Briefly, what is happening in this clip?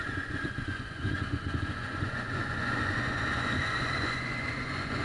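Triumph Street Triple's inline three-cylinder engine running under way. Its note holds steady.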